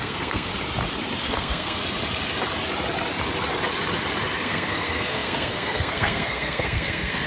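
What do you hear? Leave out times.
Small waterfall: a steady rush of falling water.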